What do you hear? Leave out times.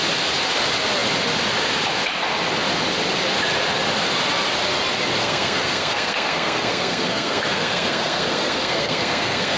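Steady rushing din of the 1913 Allis-Chalmers steam pumping engine running in its engine house.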